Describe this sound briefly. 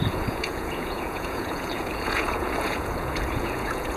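Sea water lapping and sloshing against a breakwater.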